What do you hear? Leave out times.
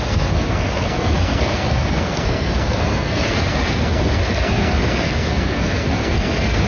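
Whirlpool jets churning and bubbling the water of an outdoor hot tub, mixed with wind buffeting the microphone.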